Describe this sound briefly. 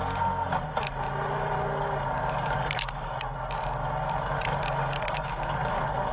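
ATV engine running steadily while riding over a rocky dirt trail, with a steady whine and scattered sharp clicks and knocks from the stones and the machine.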